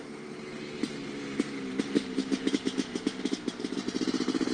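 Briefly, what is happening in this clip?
Suzuki LT500R's 500cc single-cylinder two-stroke engine with an FMF Fatty expansion-chamber pipe, revved again and again at standstill, its pitch climbing and falling with each throttle blip over a crackling exhaust.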